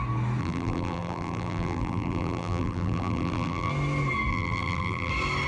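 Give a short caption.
A car doing a burnout: the engine is held at steady revs while the spinning rear tyres squeal in a high, steady tone.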